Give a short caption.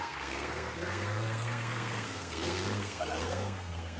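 An 1100 bhp racing semi-truck drifting: its engine revs rise and fall again and again, with its tyres squealing and skidding on the asphalt.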